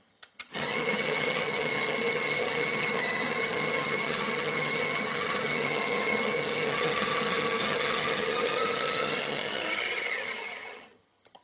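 Breville Barista Express's built-in conical burr grinder grinding a single dose of beans at grind setting 7. It starts about half a second in and runs steadily for about ten seconds, its whine rising in pitch near the end as the burrs run empty, then stops.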